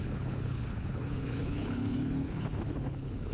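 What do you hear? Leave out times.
Benelli TRK 702's parallel-twin engine pulling along a winding road, its pitch rising and falling several times as the rider speeds up and eases off through the bends, over a steady rush of wind and road noise.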